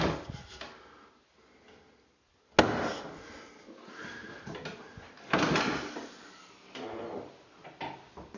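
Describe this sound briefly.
A wooden folding attic ladder being folded up and pushed into the ceiling: a series of knocks, creaks and rattles from its wooden sections and metal hinges and springs.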